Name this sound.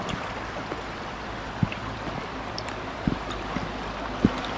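stream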